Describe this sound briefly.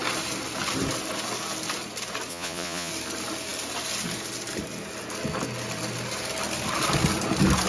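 Upright vacuum cleaner running steadily on carpet, with crackles and rattles as it sucks up scattered debris.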